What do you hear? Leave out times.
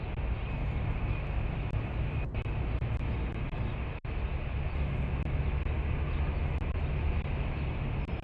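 Steady low rumble and hiss of urban background noise, traffic or rooftop machinery, picked up by a nest-box camera microphone.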